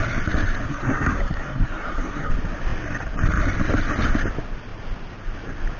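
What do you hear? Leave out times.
Water sloshing against the hull of a small boat in irregular surges, with a steady low rumble of wind on the microphone.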